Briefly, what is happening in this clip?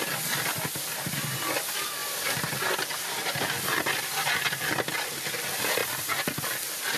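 A steady stream of liquid poured into a large pot of water, splashing continuously onto the surface.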